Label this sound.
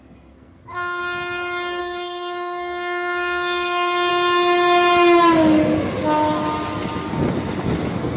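passing train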